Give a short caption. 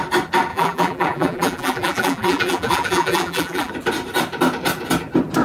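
Rasp or file cutting a hickory axe-handle blank in quick repeated strokes, with a few short pauses.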